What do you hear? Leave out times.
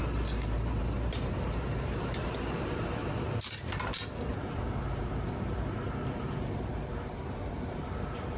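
Charcoal forge fire under forced air.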